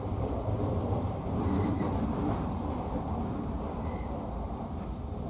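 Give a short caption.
Running noise heard inside a JR East 209-1000 series electric train's motor car, MoHa 209-1004, under way: a steady rumble of wheels on rail and car body noise that rises and falls a little in loudness.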